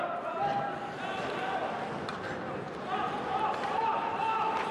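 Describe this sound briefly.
Ice hockey play echoing in an arena: skates scraping the ice, with sharp knocks of sticks, puck and bodies against the boards at scattered moments.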